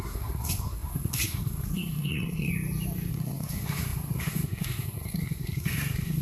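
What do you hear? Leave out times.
Outdoor ambience.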